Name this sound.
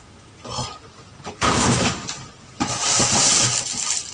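packaging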